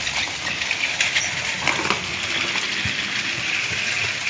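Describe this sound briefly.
Motorized Lego train running on plastic track: a steady whir from its small electric motor, with its wheels clicking over the track joints.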